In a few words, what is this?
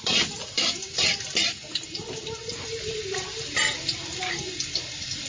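wok stirring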